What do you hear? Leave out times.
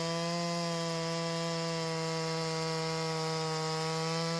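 Stihl 029 two-stroke chainsaw with a muffler mod, running at steady full throttle through two long cuts in logs.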